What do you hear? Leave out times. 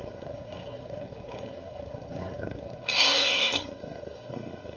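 Kitten purring steadily while being stroked, broken by three short meows.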